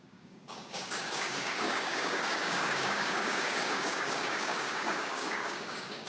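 Audience applauding. The clapping starts about half a second in, holds steady for several seconds and dies away near the end.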